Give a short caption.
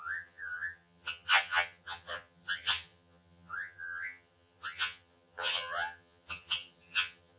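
Rose-ringed parakeet giving a rapid run of short, sharp, shrill calls, some with a whistled rise and fall in pitch.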